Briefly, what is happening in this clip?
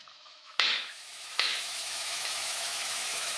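A few knife cuts on a wooden cutting board.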